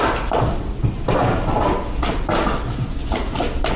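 Several light clicks and taps at irregular intervals, over a low steady hum.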